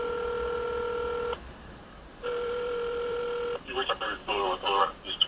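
Telephone ringing tone heard through a phone's speaker: one long ring, then a second that is cut off after about a second as the call is picked up and a voice on the line begins talking.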